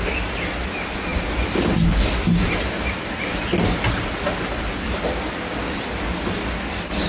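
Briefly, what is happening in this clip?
A small bird's short, high chirps repeated over and over, faint against a quiet outdoor background.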